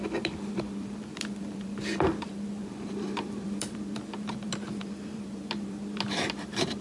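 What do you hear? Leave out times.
Scattered light clicks and taps of small tools being handled.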